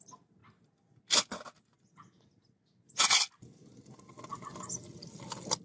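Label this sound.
water splashing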